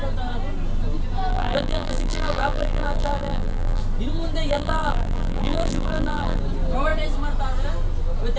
Hospet, Bus station, Waiting in The Bus
India, Karnataka, Bus, Bus station